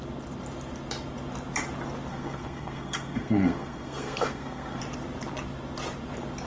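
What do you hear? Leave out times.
A person chewing food with the mouth closed: faint, scattered wet mouth clicks.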